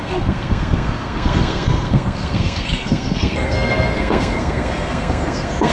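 Diesel freight locomotive running past hauling a rake of covered hopper wagons: a steady rumble of engine and wheels on rail, with a couple of knocks from the wagons near the end and short high squeals and a thin held tone in the second half.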